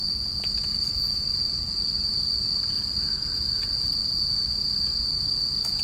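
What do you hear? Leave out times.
Crickets trilling in one steady, high, unbroken chorus, with a few sharp pops from the wood campfire.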